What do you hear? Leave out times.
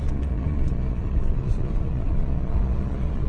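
Steady engine and road noise of a moving vehicle, heard from inside, a low rumble with a few faint clicks.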